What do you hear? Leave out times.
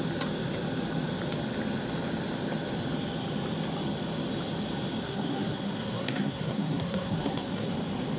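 A pot of beef and pork sinigang broth at a rolling boil on the stove: a steady rushing, bubbling noise.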